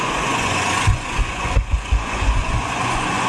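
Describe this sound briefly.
Go-kart engines heard onboard.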